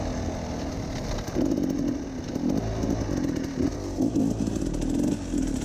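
Enduro dirt bike engine heard on board as it is ridden along a trail. From about a second in, the engine note surges and drops repeatedly with quick throttle blips.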